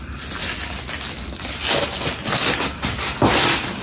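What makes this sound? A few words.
packaging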